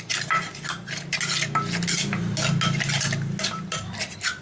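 Metal spoon clinking and scraping against a clay mortar as chopped som tam ingredients are stirred and mixed: a quick, irregular run of sharp clinks, over a low hum that fades near the end.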